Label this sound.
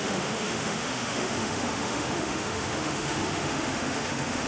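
snow blower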